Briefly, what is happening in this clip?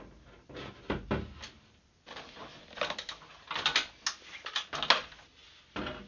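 Irregular knocks, clicks and rustling of gear being handled, with clanks and thumps from a metal stepladder being climbed and stood on.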